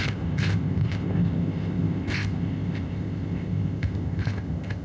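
Kittens chewing and smacking as they eat cooked rice from a metal tray: irregular short wet clicks, about one or two a second, over a steady low rumble.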